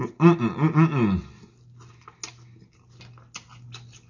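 A person chewing a mouthful of BBQ bologna sandwich on toasted bread. For about the first second and a half there is a muffled voiced sound through the full mouth, then quieter wet chewing and lip smacks.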